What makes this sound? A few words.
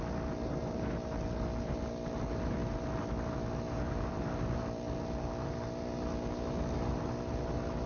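motorized bicycle engine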